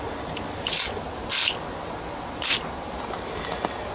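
Three short hisses of aerosol lubricant sprayed through an extension straw into a carburetor mouth, easing a tight-fitting carburetor-to-engine rubber onto it.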